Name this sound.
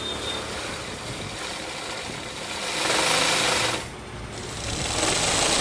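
sewing machine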